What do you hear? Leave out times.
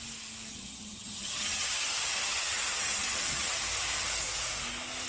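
Broccoli and carrots sizzling in a hot pan while being stirred with a wooden spatula, with a few sharp knocks of the spatula against the pan.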